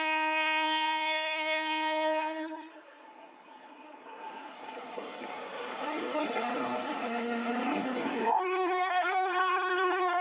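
Horn of an Indian Railways WAP-7 electric locomotive sounding a long blast that stops about two and a half seconds in, then the rolling rumble of the approaching passenger train growing louder, and a second, slightly higher-pitched horn blast starting suddenly near the end.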